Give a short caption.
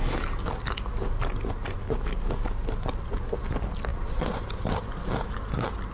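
Close-miked eating: biting into and chewing spicy raw-marinated shellfish, the shells crunching and crackling in irregular bursts.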